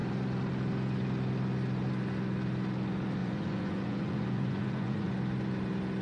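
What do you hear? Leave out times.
Light aircraft's piston engine and propeller running steadily, a loud drone heard from inside the cockpit.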